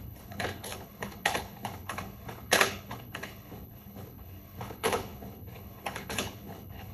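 A printer's mechanism clicking and tapping irregularly, with a few louder clacks, over a faint steady hum.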